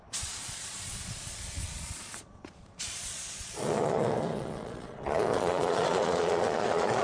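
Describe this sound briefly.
Gravity-feed air spray gun hissing as it sprays high-build primer onto a steel tool cart.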